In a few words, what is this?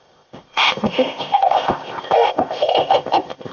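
laughter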